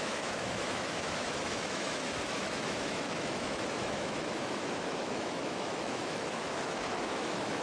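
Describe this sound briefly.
Sea surf washing up a sandy beach.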